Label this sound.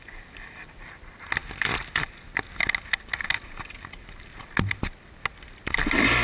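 motorcycle engine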